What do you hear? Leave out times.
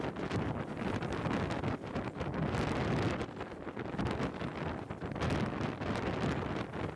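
Wind buffeting a microphone held out of a moving train's carriage window, in irregular gusts over the train's running rumble.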